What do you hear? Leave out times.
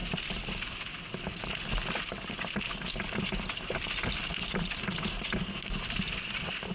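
Downhill mountain bike riding fast down a dirt and gravel trail: tyres crunching over the loose surface, with a constant rattle of clicks and knocks from the bike.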